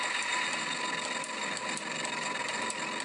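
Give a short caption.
Sieg SX2P mini mill with an end mill cutting across the port face of a Stuart S50 cylinder casting.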